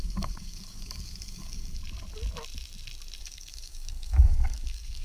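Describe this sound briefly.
Water sloshing and bubbling around an underwater camera housing.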